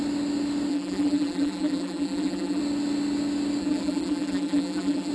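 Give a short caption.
Exhaust fan running in a makeshift paint booth, a steady hum at one strong pitch that stays unchanged, a little loud.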